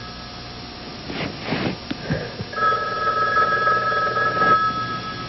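A landline telephone ringing in steady two-tone rings. A ring stops right at the start, and after a pause of about three seconds another ring lasts about two seconds. Faint rustling during the pause.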